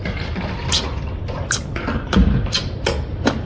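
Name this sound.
clicks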